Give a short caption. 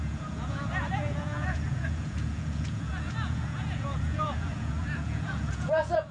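Players' voices calling across an outdoor football pitch over a steady low rumble.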